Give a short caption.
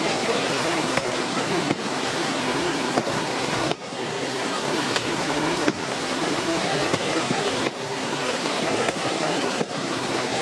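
Water rushing steadily over a small rocky cascade in a stream, close by.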